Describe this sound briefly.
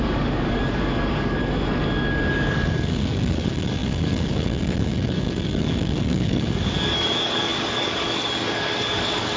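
CH-53K King Stallion heavy-lift helicopter running: steady rotor and turboshaft engine noise with a high, even turbine whine.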